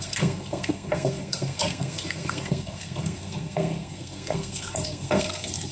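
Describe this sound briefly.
Wooden spoon stirring thick, lumpy béchamel in a stainless steel pot.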